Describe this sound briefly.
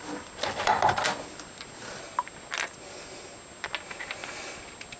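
Handling noise as a dive flashlight and its charger are taken out of a cardboard box with foam packing: rustling and scraping in bursts.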